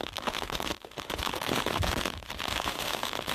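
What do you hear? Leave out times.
Strong gusting wind in a blizzard buffeting the microphone: a loud, crackling rush of noise that surges and drops with each gust, with wind-driven snow hissing.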